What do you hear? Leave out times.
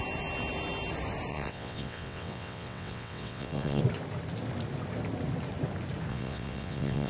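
Steady heavy rain.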